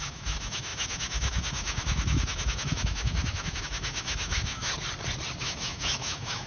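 Paintbrush loaded with oil paint scrubbed rapidly back and forth across stretched canvas: a scratchy rubbing of several quick strokes a second that stops about six and a half seconds in.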